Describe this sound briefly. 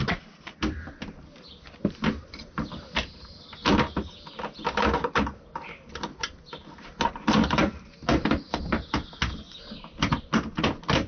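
Irregular clicks and knocks of a plastic Nissan Qashqai boot lid handle and its bolts being handled and pressed into place against the tailgate panel.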